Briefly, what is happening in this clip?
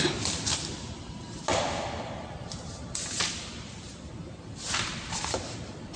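Paper pages of a notebook being turned and riffled by hand: rustling with several sharp paper slaps.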